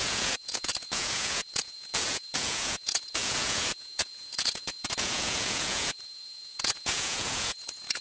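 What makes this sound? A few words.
MIG welder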